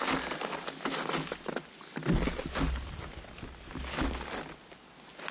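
Irregular knocks, thumps and rustling of someone handling ballistic gel blocks on a table and moving about, with a few heavier thumps in the middle.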